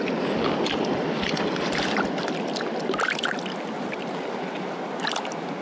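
Mountain stream rushing steadily, with a few short close splashes in the shallow water of the landing net, the loudest about three seconds in.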